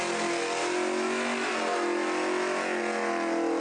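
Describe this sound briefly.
NASCAR Toyota Camry stock car's V8 engine revving hard while the car spins doughnuts with its rear tyres spinning and smoking.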